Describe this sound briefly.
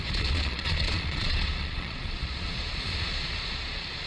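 Building implosion.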